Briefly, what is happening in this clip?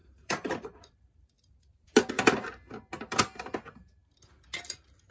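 Metal clicks, knocks and clinks from handling a portable propane camp stove and its small green propane cylinder and hose: scattered sharp knocks in clusters with quieter gaps between.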